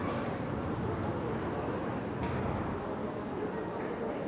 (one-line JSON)
{"title": "Gallus, Frankfurt, Deutschland - frankfurt, main station, sbahn department", "date": "2012-03-25 11:40:00", "description": "At the main station s-bahn tracks. The sound of the tunnel reverbing atmosphere and an announcemnt.", "latitude": "50.11", "longitude": "8.66", "altitude": "112", "timezone": "Europe/Berlin"}